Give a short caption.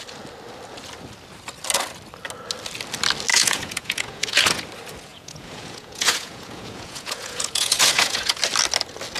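Dry, splintered wood being pulled and broken off by hand, giving irregular bursts of cracking and tearing.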